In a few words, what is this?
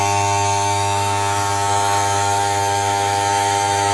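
hair clipper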